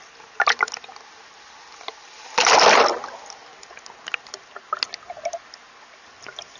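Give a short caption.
Sea water sloshing and gurgling, picked up by a camera held underwater. Scattered small clicks run through it.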